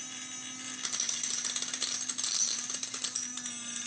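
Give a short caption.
Electric tobacco grinder running with a steady motor hum while a piece of chalk and acrylic powder rattle and click against the blade inside the cup, the chalk being ground down to tint the powder.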